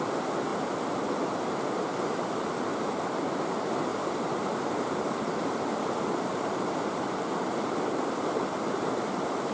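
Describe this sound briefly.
Mountain river rushing over rocks and shallow rapids, a steady, even sound of running water.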